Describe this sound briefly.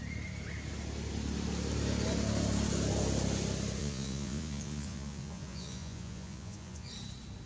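A motor vehicle driving past.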